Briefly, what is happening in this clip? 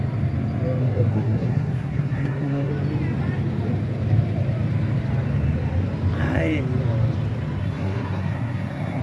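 Town street traffic heard from above: a steady low rumble of passing cars and motorbikes, with faint voices of people in the street.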